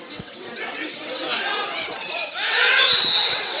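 Men's voices calling out during a football match, with one loud shout about three seconds in.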